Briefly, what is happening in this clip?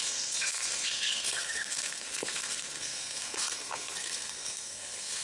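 Forest ambience: faint steady high-pitched insect buzzing.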